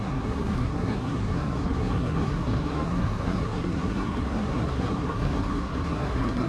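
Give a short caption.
Motorcycle engine pulling away, its pitch rising and dropping back through a few gear changes.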